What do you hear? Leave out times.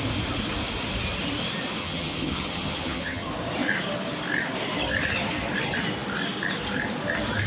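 Keel-billed toucan calling.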